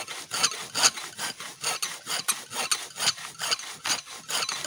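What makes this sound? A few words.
hand saw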